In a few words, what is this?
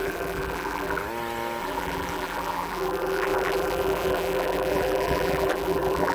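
RC boat motor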